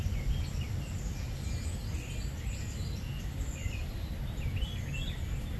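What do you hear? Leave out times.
Wild birds singing, with many short chirps and trills from several birds overlapping throughout, over a steady low background rumble.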